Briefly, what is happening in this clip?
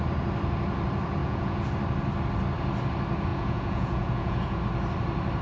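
MAN D2066 six-cylinder diesel of a MAN NL323F bus with ZF EcoLife automatic gearbox, running under way, heard from inside the passenger cabin with road rumble.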